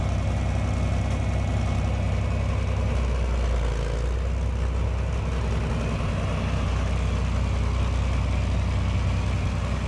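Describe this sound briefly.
John Deere 4020's six-cylinder diesel engine running steadily at idle.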